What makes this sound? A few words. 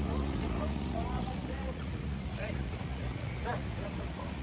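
traffic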